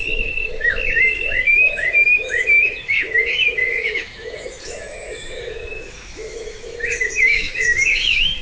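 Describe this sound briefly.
A recorded dawn chorus: several birds singing at once in a dense run of quick chirps, trills and rising whistles, with a lower note pulsing steadily underneath.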